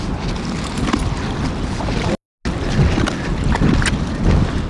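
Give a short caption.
Wind buffeting the microphone as a steady low rumble, with scattered light clicks and knocks.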